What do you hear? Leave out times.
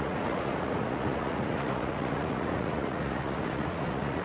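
Wind buffeting the microphone and water rushing past a moving motorboat, with a low, steady engine hum underneath.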